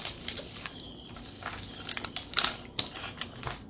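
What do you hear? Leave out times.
Thin plastic wrapper crinkling in many small irregular crackles and clicks as it is peeled by hand off a plastic surprise egg.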